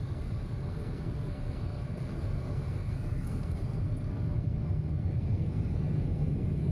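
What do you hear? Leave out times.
Car wash air dryer blowers heard from inside the car: a loud, steady rush of air.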